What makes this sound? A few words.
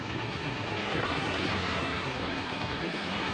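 motorcycle engine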